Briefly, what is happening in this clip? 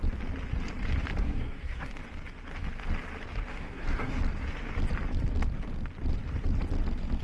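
Mountain bike riding over a rough dirt and rock trail: steady wind buffeting on the microphone and tyre rumble, with frequent sharp rattles and clicks as the bike jolts over bumps.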